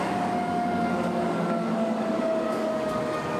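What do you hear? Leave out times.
A train's mechanical whine at the platform.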